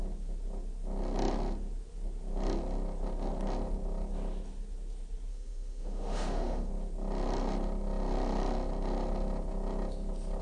The Town Hall, Oxford, Oxford, UK - New building works rattling old windows
This is the sound of the thin glass windows in the old town hall being rattled by some building works or traffic outside. It interrupted all the way through an interview I was conducting in the space so I decided to give this sound a recording all of its own.